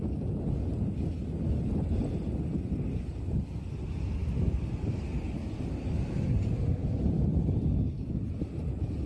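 Wind rushing over the microphone of a camera carried on a moving bicycle: a steady low rumble.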